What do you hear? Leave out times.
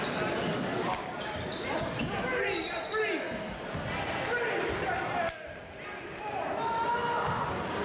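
Basketball bouncing and dribbling on a hardwood gym floor amid the steady chatter of a crowd, echoing in a large gym.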